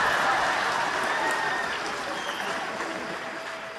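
Theatre audience applauding, the clapping dying away gradually.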